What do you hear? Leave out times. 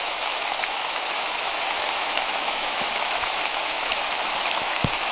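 Heavy rain pouring down steadily, a dense hiss, with a few sharp taps scattered through it.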